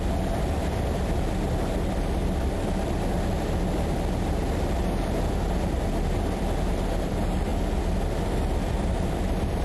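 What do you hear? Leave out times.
Steady, loud drone inside the cabin of a Cessna 152: its engine, propeller and rushing air.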